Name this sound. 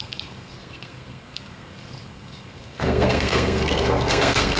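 plastic wrapper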